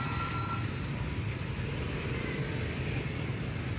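Dense scooter and motorbike traffic crossing a railway level crossing: the small engines of many bikes run together in a steady, continuous rumble.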